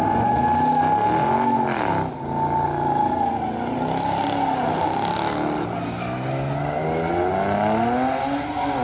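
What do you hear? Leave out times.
Muscle cars doing donuts: their engines rev up and fall back again and again while the tires squeal and skid on the pavement.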